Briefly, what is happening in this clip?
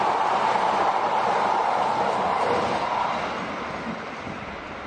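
CC206 diesel-electric locomotive and its passenger train passing through the station without stopping.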